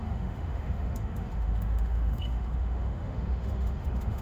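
Wind buffeting the microphone: a steady low rumble, with a few faint light clicks.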